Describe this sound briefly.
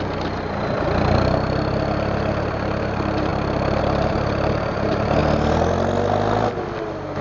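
John Deere 5820 tractor's diesel engine running under way, its pitch dropping and climbing again several times, with a thin high whine above it.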